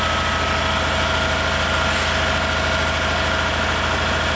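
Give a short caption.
A 2A042 42-cubic-inch military engine, a two-cylinder air-cooled unit, runs steadily, driving the excavator's hydraulic power unit. Over its low hum sits a whining tone that dips and shifts in pitch a few times.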